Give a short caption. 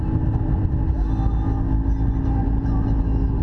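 Baja powerboat underway at a steady speed: its engine drones at an even pitch under a heavy rumble of wind on the microphone and rushing water.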